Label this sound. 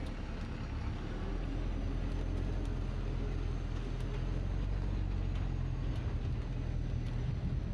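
truck engine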